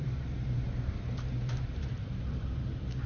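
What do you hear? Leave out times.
A steady low mechanical hum.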